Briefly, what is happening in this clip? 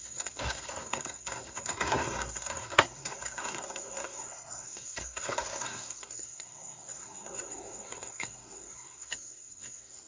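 Insect trilling steadily at a high pitch, with scattered knocks and clatter.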